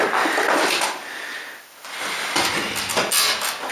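Scuffs, knocks and clatter of a person climbing in through a window opening over wood and rubble, with a sharp clatter, the loudest sound, about three and a half seconds in.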